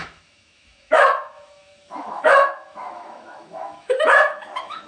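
Dog barking: several sharp barks spaced about a second or more apart, with softer, lower sounds between the later ones.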